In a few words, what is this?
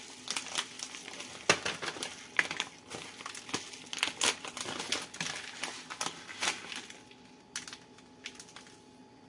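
plastic bag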